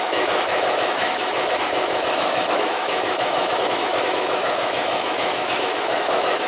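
Homemade pulse detonation engine running, firing a rapid, even string of sharp pulses over a steady tone.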